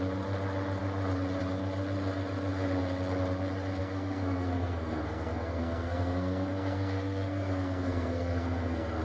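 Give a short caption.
Tractor engine driving a forage chopper that is shredding dry corn stalks, running steadily under load.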